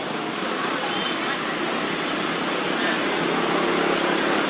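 Steady outdoor background noise with a few faint, short high chirps, and a low droning hum that grows a little louder in the second half.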